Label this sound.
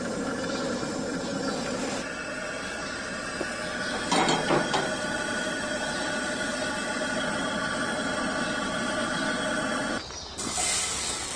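frying pan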